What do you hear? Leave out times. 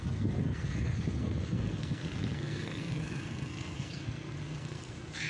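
Low, irregular rumble of wind buffeting a phone microphone, mixed with distant motor traffic.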